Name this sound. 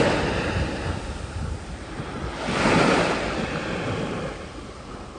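ocean waves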